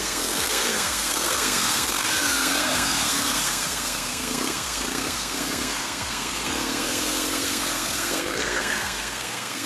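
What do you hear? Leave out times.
Quad bike (ATV) engines running and revving, the engine pitch rising and falling repeatedly over a steady rumble.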